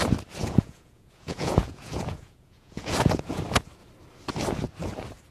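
Martial-arts uniform fabric swishing and snapping as a high block and then a high punch are thrown, four times about a second and a half apart, each repetition making two quick swishes.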